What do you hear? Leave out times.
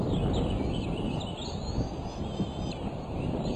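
Low, uneven rumbling noise on the outdoor nest-camera microphone.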